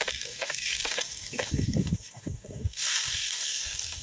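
Silicone spatula scraping and tapping in an aluminium mess tin of frying onions on a portable gas stove, then, about three seconds in, a steady sizzling hiss of the food frying.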